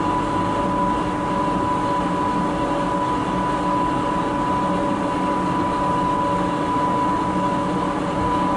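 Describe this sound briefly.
Montmartre funicular's hoist machinery running steadily: an even machine drone with a steady high hum and several lower hum tones beneath it, over a low rumble.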